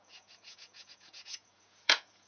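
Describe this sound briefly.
A scalpel blade being sharpened by hand on a small sharpening tool: quick rasping strokes in two runs.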